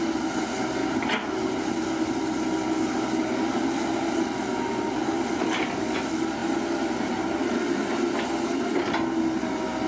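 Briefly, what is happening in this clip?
Komatsu PC200 hydraulic excavator working: its diesel engine and hydraulic pump drone steadily under load, with a few sharp metallic knocks from the bucket and boom.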